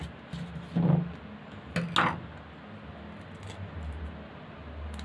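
Hands handling small craft parts on a tabletop: a few brief clicks and rustles, spaced a second or so apart.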